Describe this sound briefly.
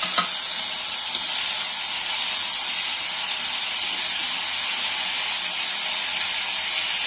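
Hot oil sizzling in a non-stick frying pan as cumin seeds and spices fry, with a few short knocks of stirring.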